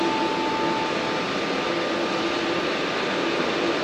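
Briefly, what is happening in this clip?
Airliner jet engines running steadily: a broad rush with a thin high whine, slowly getting a little quieter.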